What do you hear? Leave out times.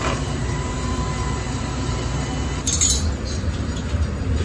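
Electric hand mixer running steadily, its beaters churning pound-cake batter in a plastic bowl.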